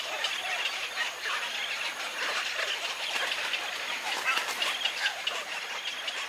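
Woodland ambience: many small birds chirping and calling over one another in a steady chorus.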